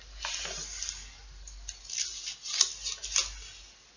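Pages of a book rustling as they are leafed through: several short rustles with a few sharp clicks.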